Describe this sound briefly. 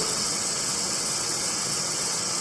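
Ultrasonic dental unit driving an NSK NiTi endodontic insert in water for passive ultrasonic irrigation.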